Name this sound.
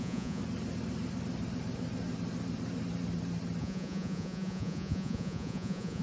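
car engine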